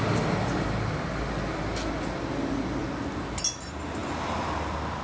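A short, bright metallic clink with a brief ringing tail about two-thirds of the way in, over a steady low rumble of background noise.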